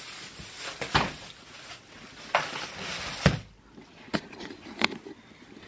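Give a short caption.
Handling noise of a camera being picked up and moved: rustling and rubbing on the microphone with a few sharp knocks and bumps.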